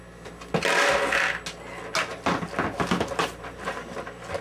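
Dry kibble poured from a scoop into a dog dish, a loud rattling rush about a second in. Then a yellow Labrador eating from the dish: scattered crunches and clicks of kibble against the bowl.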